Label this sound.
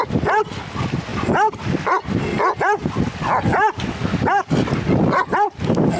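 dog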